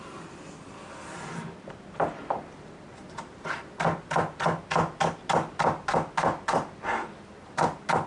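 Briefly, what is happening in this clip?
Kitchen knife slicing a celery stalk on a plastic cutting board.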